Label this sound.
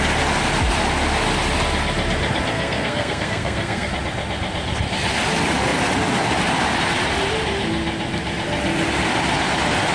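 waves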